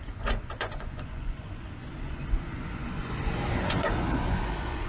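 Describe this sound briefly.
Short bursts of metallic clicking and clanking from hand tools and bolts as a battery tray is fastened into a pickup's fender, in several clusters.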